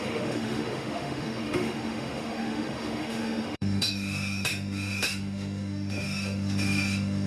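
Steady workshop machine hum; about three and a half seconds in it changes suddenly to a series of sharp metallic clinks that ring briefly, as steel engine parts are struck together, over a steady low hum.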